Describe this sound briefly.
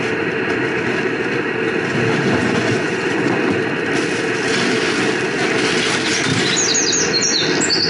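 Irregular scrapes, clicks and knocks from rummaging inside a steel oil-drum pit-fire kiln as fired pots are dug out, mixed with footsteps crunching on gravel.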